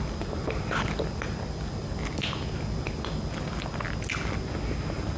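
A person chewing a mouthful of soft chocolate fudge cake with the mouth closed: faint, wet mouth clicks, with two sharper clicks about two and a half and about four and a half seconds in.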